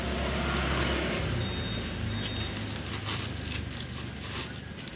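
Packing paper and soft wrapping being handled, with irregular crinkling and rustling, busiest around the middle, over a low steady hum.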